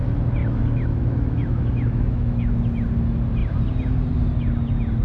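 City street traffic rumbling, with a steady engine hum underneath. Birds chirp over it in short, falling calls, a couple of times a second.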